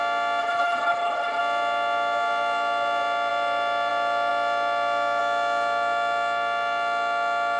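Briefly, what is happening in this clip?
Federal Signal 2T22 outdoor warning siren sounding its steady alert signal: a loud, held chord of tones that neither rises nor falls.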